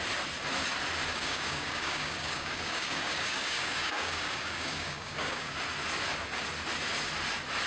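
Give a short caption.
Rustling and crinkling of a disposable fluid-impervious isolation gown as it is pulled on over the shoulders and its ties are fastened, coming in irregular bursts.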